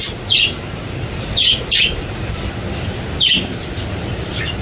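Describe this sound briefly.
A flock of budgerigars chirping and chattering.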